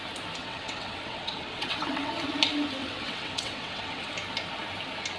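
Gram-flour-battered stuffed eggs deep-frying in hot oil in an aluminium kadai: a faint steady sizzle with scattered crackles and pops.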